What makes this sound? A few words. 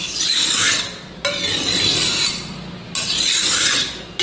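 knife sharpening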